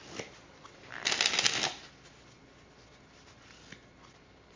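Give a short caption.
A deck of Infinitas playing cards being handled in flourishes.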